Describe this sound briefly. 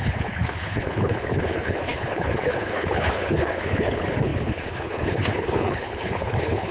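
Wind buffeting the microphone, with sea water washing below: a steady, fairly loud noise with an irregular low rumble.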